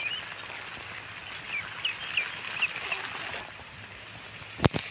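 Young ducks peeping in short, high calls several times over a steady hiss of light drizzle; a sharp click near the end.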